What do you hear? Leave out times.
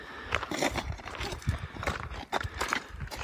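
Footsteps crunching on a dry dirt and gravel trail as several hikers walk, a quick irregular run of steps.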